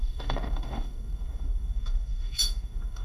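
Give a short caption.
Brass Zippo lighter handled in the hand.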